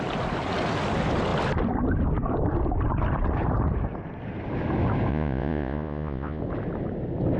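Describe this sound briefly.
Waves breaking and washing up a sandy beach, with wind buffeting the microphone.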